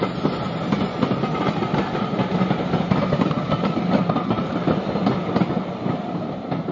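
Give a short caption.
Steam-hauled passenger train approaching and passing.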